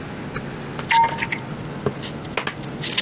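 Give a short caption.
Eggs being cracked and separated by hand: scattered sharp clicks and taps of eggshell against the rim of a glass bowl and shell against shell, about a dozen in all, over a steady low hum.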